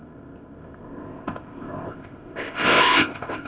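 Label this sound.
propeller motor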